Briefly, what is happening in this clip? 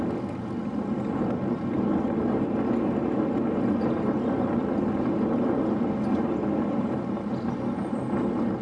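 Steady rushing of wind over the microphone and road-bike tyres on asphalt while riding at speed in a group.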